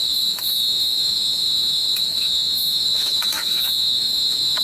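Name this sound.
insects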